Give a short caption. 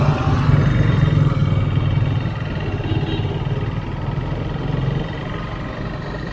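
Motorcycle engine running while riding, with wind and road noise.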